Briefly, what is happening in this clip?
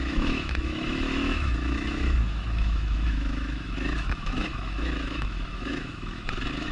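2020 KTM 500 enduro bike's single-cylinder four-stroke engine running under load, its revs rising and falling with the throttle. Knocks and rattles come from the bike over rough ground.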